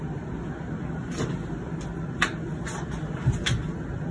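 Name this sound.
joint cracking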